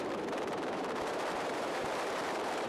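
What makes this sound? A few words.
wind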